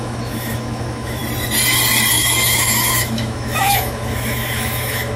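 TriloBot robot's drive motors running for about a second and a half, a faint raspy whir. A short faint squeak follows about a second later.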